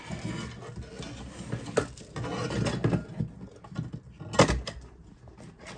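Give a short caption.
Handling noise from an opened ATX computer power supply being turned over on a workbench: its thick braided cable bundle rustling and scraping, and the metal casing clattering.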